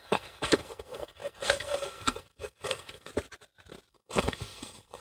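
Cardboard mailer box being handled and opened: irregular scrapes, taps and rustles as the lid flap is worked open, with the crinkle-cut paper filler inside shifting.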